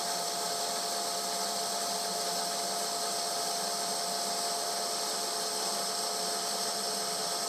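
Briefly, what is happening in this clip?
TOS SN63B lathe taking a turning cut on a metal wheel hub, the carbide insert cutting steadily and throwing sparks.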